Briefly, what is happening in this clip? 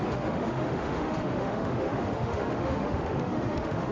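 Loud, steady rush of wind over the microphone mixed with motorcycle engine and road noise while riding.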